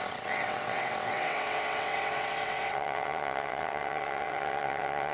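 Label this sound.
hammer drill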